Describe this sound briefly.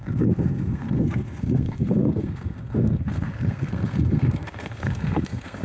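Hooves of a ridden horse thudding on arena dirt in an uneven run of soft beats.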